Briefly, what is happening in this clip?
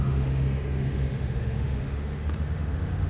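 Alenia C-27J Spartan's twin Rolls-Royce AE 2100 turboprops running as the aircraft rolls along the runway: a steady low propeller drone with a high turbine whine that slides up and down in pitch.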